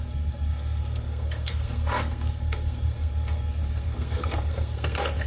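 Scattered light clicks and taps of a metal linkage rod being worked and pressed into a small plastic base on a Briggs & Stratton carburetor, coming more often near the end, over a low steady hum.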